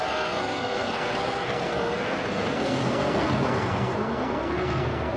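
Drift cars' engines revving hard, the pitch climbing and falling as they slide, over a dense rushing noise.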